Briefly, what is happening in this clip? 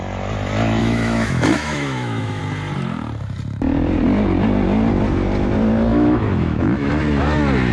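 Dirt bike engines revving, the pitch climbing and falling again several times.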